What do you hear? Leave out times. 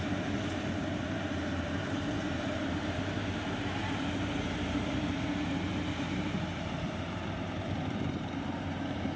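Yanmar YH850 rice combine harvester running steadily under load while harvesting, its diesel engine droning evenly with the threshing machinery working.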